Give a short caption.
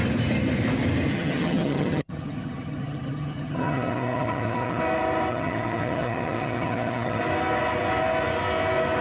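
Double-stack container train rolling past with steady wheel clatter. After a cut, an approaching Union Pacific freight locomotive sounds its multi-chime air horn in the grade-crossing pattern: long, long, short.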